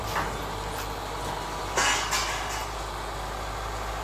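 Kubota DC-105X combine harvester's diesel engine running steadily under load as the machine crawls up loading ramps onto a truck, with a few short knocks, the loudest about two seconds in.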